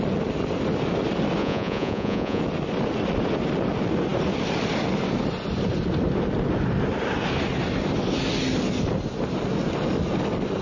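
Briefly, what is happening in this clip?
Heavy wind rumble on the microphone of a camera travelling on a road bicycle at riding speed, steady throughout, with a few brief louder hisses.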